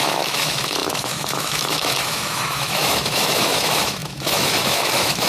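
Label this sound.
foil balloon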